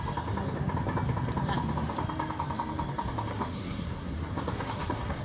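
Street traffic: vehicle engines running steadily, with the voices of other diners in the background.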